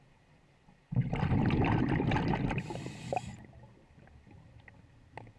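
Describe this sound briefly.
Scuba diver breathing through a regulator, heard underwater.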